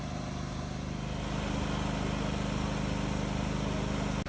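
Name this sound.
truck engine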